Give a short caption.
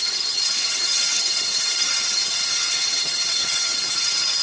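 AV-8B Harrier jump jets' Pegasus turbofan engines running on the deck: a steady high-pitched whine of several tones over a rushing hiss.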